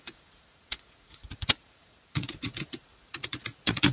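Computer keyboard typing: single keystrokes at first, then short quick runs of keys with pauses between them.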